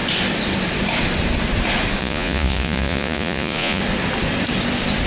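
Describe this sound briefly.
Daikin inverter split air conditioner's outdoor unit running with a low, even hum during a pump-down, drawing the refrigerant back into the outdoor unit with the 1/4 liquid valve closed. A few faint clicks come from the Allen key on the brass service valves.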